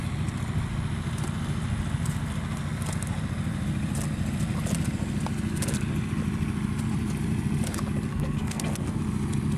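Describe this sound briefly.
A small engine running steadily at an even pitch.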